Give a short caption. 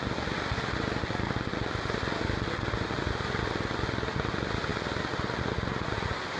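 Fireworks display: a dense, continuous crackling and popping from a low fan-shaped barrage fired from ground level.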